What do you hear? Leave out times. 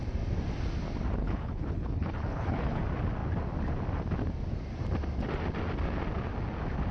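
2016 Subaru WRX STI's turbocharged flat-four driven hard on a dirt rallycross course, heard from a hood-mounted camera: loud wind rushing over the microphone, with the engine and the tyres on loose dirt underneath.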